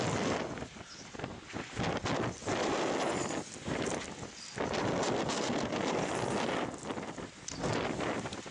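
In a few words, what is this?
wind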